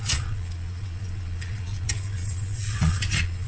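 Metal rods and plastic frame pieces of a fish net breeder clicking and knocking as they are handled and fitted together: one sharp click about half a second in, a fainter one midway, and a few knocks near the end, over a steady low hum.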